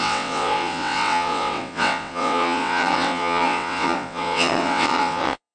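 A steel ladle stirring thin buttermilk-and-gram-flour kadhi in a metal pot, scraping and clinking against the pot's side, with a few sharper clinks. The batter is kept stirred continuously as it heats toward the boil so the buttermilk does not split.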